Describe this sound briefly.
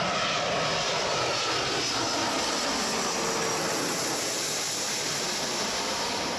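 Airbus A330-243 airliner's twin Rolls-Royce Trent 772B turbofans running at approach power as it passes low overhead on final approach.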